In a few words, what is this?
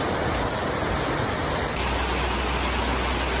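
floodwater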